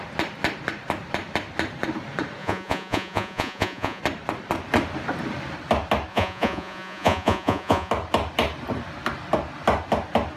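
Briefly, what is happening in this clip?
A big wooden mallet striking a chisel, chopping out a dado in a wooden slab.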